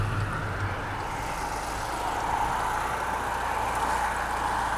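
Car driving along a highway: steady road and engine noise, with a deeper rumble that eases about a second in.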